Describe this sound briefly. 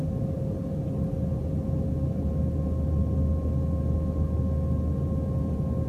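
Cabin noise inside an Airbus A321 climbing after takeoff.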